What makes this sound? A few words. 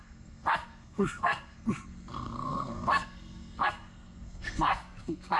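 puppy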